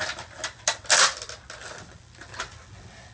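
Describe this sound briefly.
Plastic clicks and clacks of a Nerf blaster being handled and loaded.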